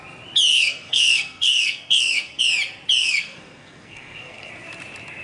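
Female Chinese hwamei calling: six loud, short notes in quick succession, each sliding down in pitch, about two a second, then stopping.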